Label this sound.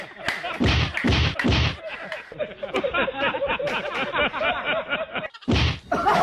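smack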